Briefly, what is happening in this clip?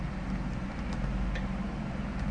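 Steady low hum and rumbling background noise, with a few faint, scattered clicks.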